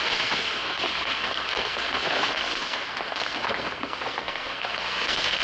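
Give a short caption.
Low, steady crackle and hiss made of many small irregular ticks.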